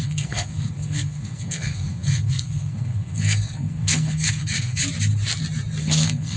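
Broad-tip felt marker stroking back and forth across paper in short, irregular strokes, over a steady low hum.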